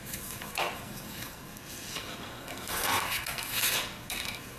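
Light handling noise as segmented plastic Loc-Line hose and wires are moved about: rustling and light clattering, with a sharp click about half a second in and another about four seconds in.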